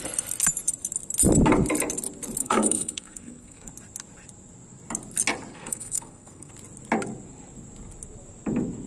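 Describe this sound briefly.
Padlock and keys rattling and clanking against the steel hasp and sliding bolt of a metal gate, a long run of irregular metallic knocks as the bolt is worked by hand. The bolt is stuck and will not slide open.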